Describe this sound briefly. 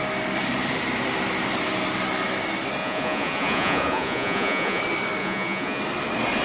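Dyson upright vacuum cleaner running steadily while pushed back and forth over thick carpet. Its motor whine wavers slightly in pitch over an airy rush, and there are a few sharp ticks.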